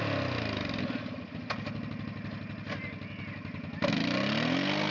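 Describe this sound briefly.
ATV engine revving up and down as the quad churns through deep muddy water.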